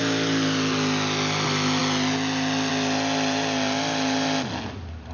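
Pulling vehicle's engine running hard at a loud, steady high pitch, dipping slightly about one and a half seconds in. It stops abruptly near the end, leaving a lower engine rumble.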